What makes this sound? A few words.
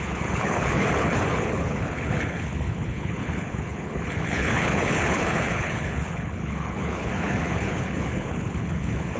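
ocean waves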